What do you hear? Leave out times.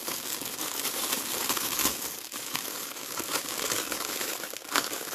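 Clear cellophane bag crinkling continuously as hands handle it and pull it open.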